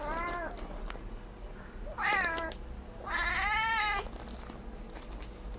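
Tabby cat meowing three times while gazing up at a fly it wants to catch. Each call rises then falls in pitch: a short one at the start, a louder one about two seconds in, and a longer, loud one of about a second just after three seconds.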